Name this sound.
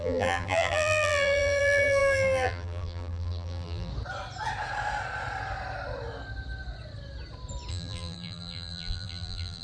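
rooster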